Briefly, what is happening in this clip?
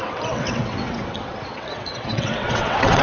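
A basketball being dribbled on a hardwood court, with faint short sneaker-and-ball sounds under the arena noise.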